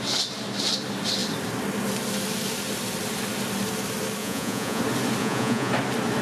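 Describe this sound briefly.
Steady hum of commercial kitchen ventilation and fryers.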